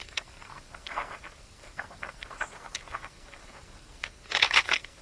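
Male northern cardinal cracking and picking at sunflower seeds right beside the microphone: a run of small, irregular clicks and crunches, with two louder, noisier bursts at the start and about four and a half seconds in.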